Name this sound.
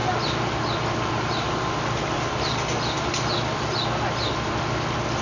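bird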